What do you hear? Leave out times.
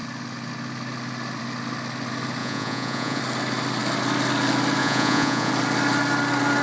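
Kubota 1550 compact tractor's diesel engine running steadily under load while its 1.40 m flail mower spins and cuts grass.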